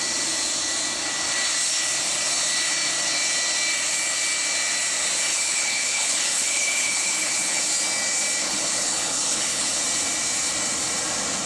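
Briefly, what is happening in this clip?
Boeing 757-200 twin turbofan jet engines at taxi power.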